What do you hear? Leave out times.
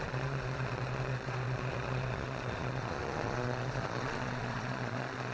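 Yuneec Q500 Typhoon quadcopter's electric motors and propellers buzzing steadily in flight, heard close up from the drone itself. The pitch shifts a little a few times as the motors change speed.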